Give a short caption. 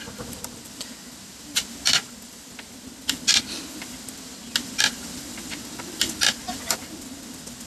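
Metal knitting needles clicking against each other as stitches are worked.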